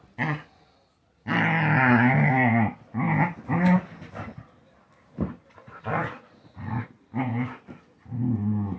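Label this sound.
dog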